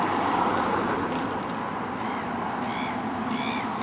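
Steady outdoor background noise, joined in the second half by an animal giving about four short, arching calls, each a little over half a second apart.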